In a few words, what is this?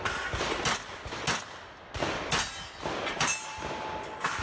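gunshots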